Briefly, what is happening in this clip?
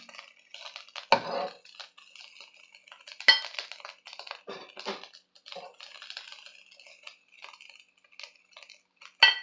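A metal serving spoon scraping fried rice out of a nonstick pan and onto a ceramic plate.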